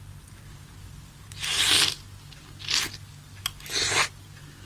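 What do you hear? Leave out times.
A person eating instant noodles with a spoon: a handful of short chewing and slurping noises, with faint light clicks between them. A low steady hum runs underneath.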